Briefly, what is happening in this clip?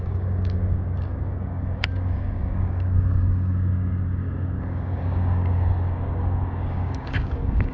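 Bass boat's electric trolling motor humming steadily.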